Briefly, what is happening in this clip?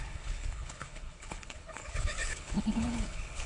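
Goats bleating faintly.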